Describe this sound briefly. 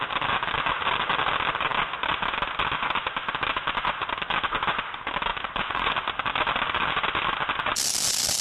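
Ground fountain firework spraying sparks: a steady hiss dense with crackling pops.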